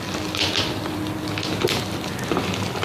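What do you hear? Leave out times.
Plastic bubble wrap crinkling and crackling as it is picked at and pulled open with a small metal tool.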